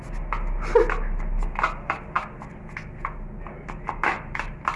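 A dye brush tapping and scraping against a plastic bowl while a pink pigmenting hair mask is mixed: a string of irregular light clicks, two or three a second, one louder about a second in.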